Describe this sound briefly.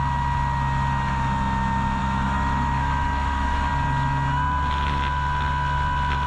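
Radio-controlled model airplane's motor and propeller running steadily in flight, with a steady whine over a low hum.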